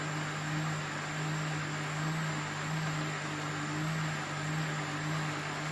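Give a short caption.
A few light clicks and knocks.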